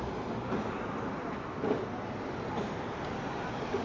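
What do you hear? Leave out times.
Hong Kong double-decker electric tram running, a steady rumble with a few light clicks, amid street noise.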